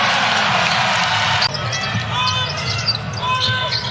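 Arena crowd noise with a basketball bouncing on a hardwood court. Less than halfway through, the crowd noise drops away suddenly, leaving the ball bouncing and several short, high sneaker squeaks on the floor.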